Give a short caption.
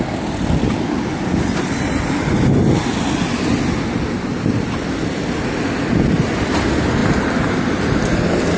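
Urban traffic noise.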